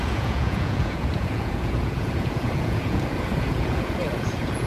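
City street ambience: a steady low rumble of road traffic, with faint voices of passers-by in the second half.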